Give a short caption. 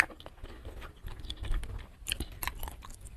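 Close-miked mouth sounds of a person eating: steady chewing with many sharp, crisp crunches throughout.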